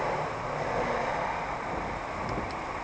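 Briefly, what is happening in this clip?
Steady street traffic noise from passing vehicles.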